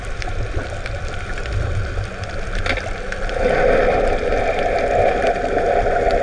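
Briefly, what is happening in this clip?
Muffled water sloshing and gurgling heard through a camera held underwater.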